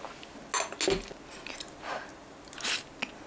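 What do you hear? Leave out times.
A person eating close to the microphone: intermittent crunchy bites and chewing.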